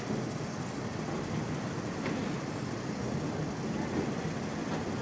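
Passenger train running along the track: a steady rumble with no breaks.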